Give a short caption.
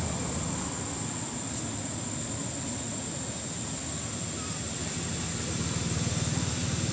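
A motor vehicle passing.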